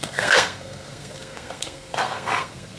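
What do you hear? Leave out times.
Palette knife scraping glass bead gel mixed with acrylic paint across heavy paper, in about nine short, unevenly spaced strokes. The tiny glass beads in the gel give each scrape a gritty, sand-like sound.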